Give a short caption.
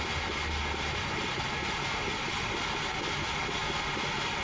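Stuart Turner 7A model steam engine running steadily on compressed air at low pressure (0.2–0.3 bar), with oil mist lubrication. Air hisses steadily, and the exhaust keeps a fast, even beat.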